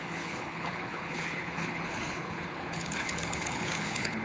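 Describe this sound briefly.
Stick arc welding with a small inverter welder: the electrode arc crackles and sizzles steadily as a weld is laid on the steel of a truck's rear bumper.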